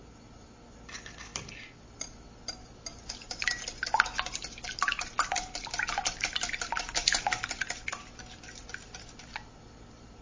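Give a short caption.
A metal balloon whisk beating raw eggs in a glass bowl.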